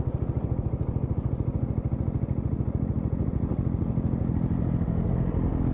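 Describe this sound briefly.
Motor scooter engine running steadily at low speed while ridden over a rough gravel and dirt track, with light crackle and clatter from the loose stones.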